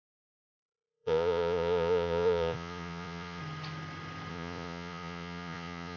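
Telephone ringing tone heard down the line as a call is placed: one steady tone of about a second and a half that starts suddenly after a moment of dead silence, then a low steady line hum while the call waits to be answered.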